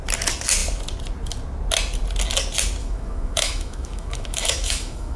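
A series of about eight sharp mechanical clicks, several in close pairs, from a Leica M-A rangefinder being worked by hand: its cloth focal-plane shutter firing and its film advance lever being wound between shots.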